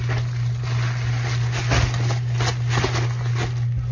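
Rustling and crinkling of a large absorbent pet pad being unfolded and shaken out by hand, in short irregular bursts over a steady low hum.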